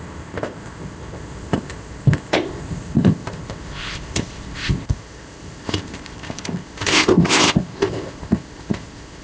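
Goat kid moving about: scattered light taps and knocks of its hooves and body, with a louder scraping rustle about six and a half seconds in.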